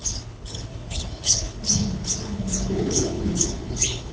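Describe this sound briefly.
House sparrows chirping at the nest.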